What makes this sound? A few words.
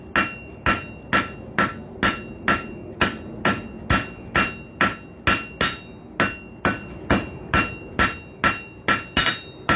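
hammer on anvil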